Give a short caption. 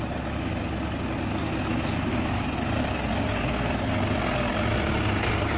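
Mahindra Thar 4x4 engine running at low speed as the vehicle crawls up a rough dirt track, growing steadily louder as it draws near.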